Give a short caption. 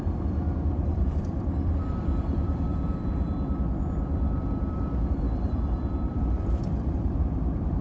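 Steady low road and engine rumble of a car driving on wet roads, heard from inside the car.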